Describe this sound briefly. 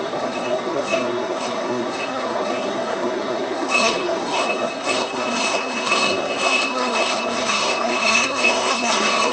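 Ammco 4000 brake lathe switched on and running steadily, its motor and gearbox giving a steady hum with a whine as it spins a brake rotor.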